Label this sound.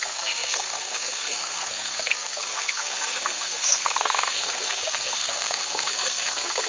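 stream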